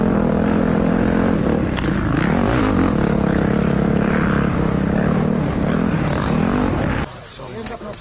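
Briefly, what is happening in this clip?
Dirt bike engine at race revs, heard close up from the rider's own bike: a continuous loud drone whose pitch keeps rising and falling as the throttle opens and closes through the corners and jumps.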